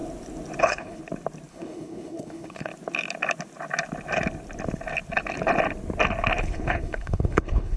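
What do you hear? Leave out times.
Muffled underwater sound picked up by a camera beneath the surface.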